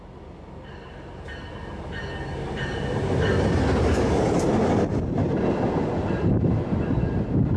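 A pair of Amtrak diesel locomotives, a GP15 and a GP38H-3, running at speed toward and past the platform. The sound grows steadily louder to a peak about three to five seconds in. After that come rhythmic clacks of the wheels over the rail joints.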